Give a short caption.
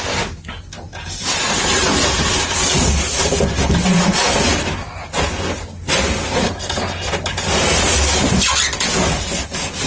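Scraping and rubbing of hands working wood wall paneling and an Ethernet cable behind it, with scattered sharp knocks and taps.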